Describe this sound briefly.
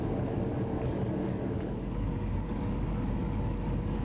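Cabin noise of a Boeing 737-900ER in flight.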